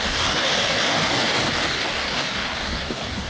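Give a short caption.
Small sea waves washing in over rocks and pebbles at the water's edge.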